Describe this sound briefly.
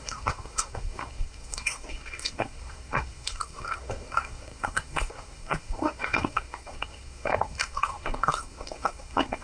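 Close-miked biting and chewing of soft, chewy cream-filled rice cake (cream tteok), with frequent small sticky clicks and wet mouth sounds.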